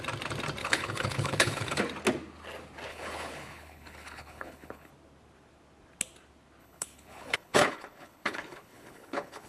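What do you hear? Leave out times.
Walking-foot sewing machine running at a steady pace, top-stitching a zip down, with a fast even rhythm of needle strokes.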